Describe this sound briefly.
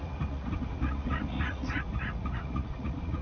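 Oil-well pump engine thumping steadily.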